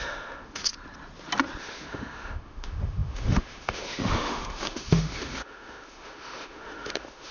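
Scattered small knocks, clicks and rustling as a magnet fisher handles his rope and the scrap iron stuck to his neodymium magnet, with some low rumble. It quietens after about five and a half seconds.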